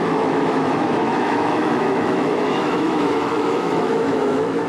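Several 305 sprint cars' V8 engines running hard together at racing speed, heard as a steady, wavering drone of overlapping engine notes.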